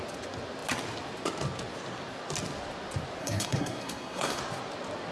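Badminton rackets striking the shuttlecock in a rally: a string of sharp cracks a second or so apart, the hardest about a second in and near the end, over the steady murmur of an arena crowd.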